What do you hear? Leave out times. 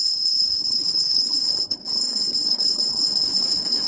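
Loud, steady, high-pitched drone of insects in the tree canopy.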